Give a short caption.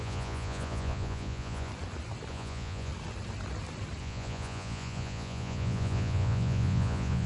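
Steady rain falling on garden plants and mulch, an even patter with no breaks.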